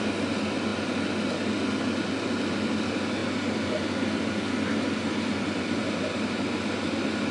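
Steady room noise: a low hum with an even hiss over it.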